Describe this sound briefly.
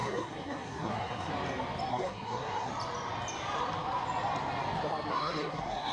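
Basketball being dribbled and bouncing on a hardwood gym floor during a game, under a steady hubbub of overlapping voices from players and spectators.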